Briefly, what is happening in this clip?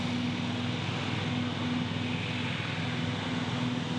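A steady low mechanical hum under a faint hiss, unchanging throughout.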